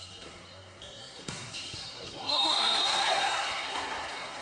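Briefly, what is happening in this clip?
Indoor volleyball match with crowd chatter echoing in a large hall and scattered knocks of the ball being struck.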